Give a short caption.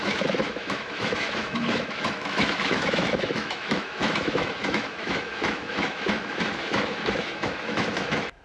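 Boston Dynamics Spot robot dog's motors and legs working close to the microphone as it walks.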